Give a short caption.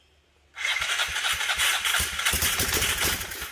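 Four-wheeler engine being cranked by its electric starter, powered straight from a battery by a hot lead tapped onto the starter nut, with ether sprayed into the carburetor.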